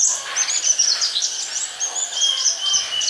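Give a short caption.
Forest ambience.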